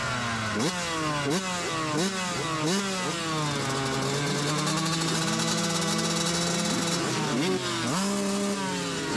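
Two-stroke Yamaha YZ125 motocross engine revving on the start line: repeated quick rising blips about every 0.7 s, held at a steady high rev for a few seconds in the middle, then blipped again, with other bikes revving around it.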